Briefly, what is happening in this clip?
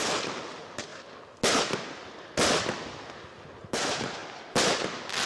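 Heron Cake 11 consumer fireworks cake, a multi-tube battery, firing its shots one after another.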